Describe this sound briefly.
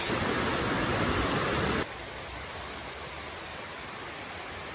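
Rushing water of a mountain stream spilling over rocks and a small waterfall.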